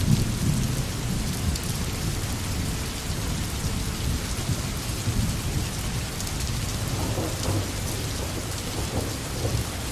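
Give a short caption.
Steady rain hissing.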